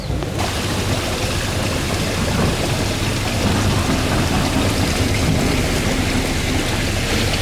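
Steady rush of running water, even and unbroken.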